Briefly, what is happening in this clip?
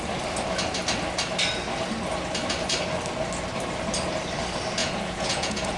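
Aquarium water and filter running, a steady hiss and hum, with scattered small clicks and splashes at irregular intervals.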